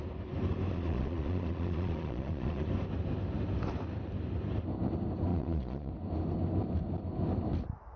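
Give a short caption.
1996 Ford F350 pickup with its 7.3 Powerstroke diesel driving at highway speed: a steady low rumble of engine, tyres and wind.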